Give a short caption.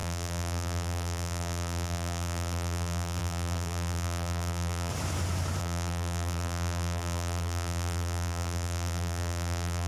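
Inboard diesel engine of a wooden river taxi boat running steadily under way, a loud, even, deep drone.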